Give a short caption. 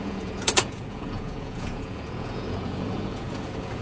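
John Deere tractor engine running steadily while the tractor pushes snow with a front-mounted plough.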